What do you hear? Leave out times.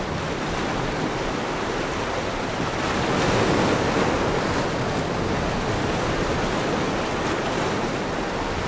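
Ocean surf.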